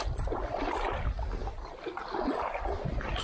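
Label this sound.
water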